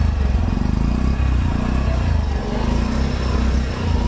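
Bajaj Platina 100's single-cylinder four-stroke engine idling steadily with a low, even pulsing, heard close up.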